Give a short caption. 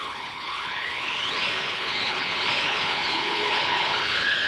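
Blizzard wind.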